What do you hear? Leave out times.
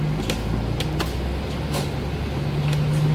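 Diesel engine and driveline of a Volvo 7000A articulated city bus running under way, heard from inside the bus, with tyre noise on a wet road.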